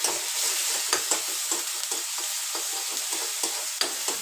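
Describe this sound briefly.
Onion paste sizzling as it fries in hot oil in a kadhai, stirred with a metal spoon.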